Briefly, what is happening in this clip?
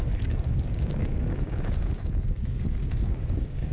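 Wind buffeting a GoPro mounted low on the rock rail of a moving Toyota FJ Cruiser, mixed with tyre and road noise from the vehicle driving over snow and ice, with scattered small ticks.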